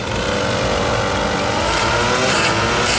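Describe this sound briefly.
An engine running steadily.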